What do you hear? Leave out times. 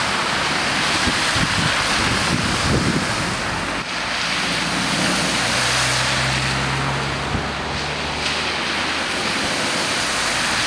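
Cars driving through deep floodwater, their tyres throwing up spray.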